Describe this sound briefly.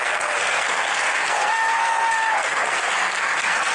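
Audience applauding.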